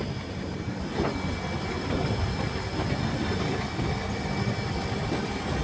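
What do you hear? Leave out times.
Motorcycle riding at speed: a steady rushing rumble of engine, wind and road noise.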